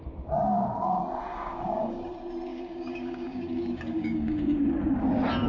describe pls
Sound effects > Animals
Sounds of the beast in the dark cave with dark metallic sounds in the background
There is a scary monster in the shades of the dark cave with terrifying nature echoing.
animal, beast, bogey, creature, creepy, dark, deep, fear, ghost, haunted, horror, minotaurus, monster, phantom, roar, scary, snarl, suspense, thrill